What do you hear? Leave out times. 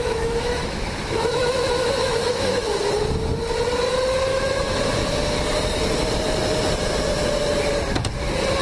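Electric go-kart motor whining, its pitch climbing slowly as the kart accelerates and dropping sharply as it slows into corners, several times over, above a steady rushing noise.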